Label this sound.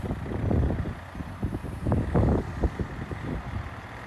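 fire truck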